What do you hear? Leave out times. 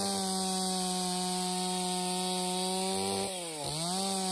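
Stihl MS 381 two-stroke chainsaw running near full throttle while ripping a dry angico log lengthwise into boards.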